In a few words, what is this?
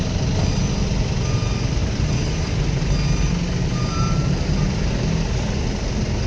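reversing alarm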